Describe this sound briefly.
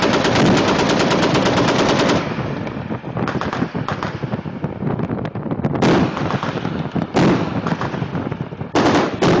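Naval automatic weapons firing: a few short bursts.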